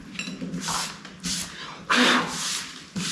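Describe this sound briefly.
Putty knife.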